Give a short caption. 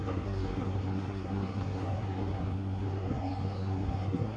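Sugar factory cane-unloading machinery running steadily with a deep hum.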